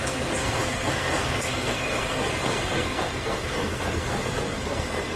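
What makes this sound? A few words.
freight train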